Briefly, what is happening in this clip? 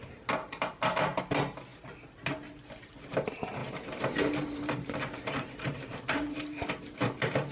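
Screwdriver turning out the fan screws in the steel chassis of a Dell Precision Tower 5810 workstation, with a run of clicks, scrapes and rattles.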